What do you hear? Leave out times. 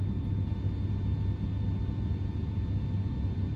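Boeing 757-300 cabin noise on the ground with the jet engines at idle: a steady low rumble under an even whine held at a few fixed pitches.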